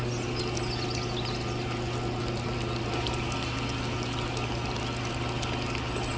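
Small DC gear motor turning a miniature cement mixer's drum, running with a steady hum while the wet mix churns inside. It switches off about a second before the end.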